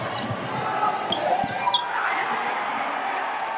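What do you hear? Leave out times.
Basketball game sound in a gym: a basketball bouncing on the hardwood floor against a steady din of crowd and player voices and shouts, echoing in the large hall.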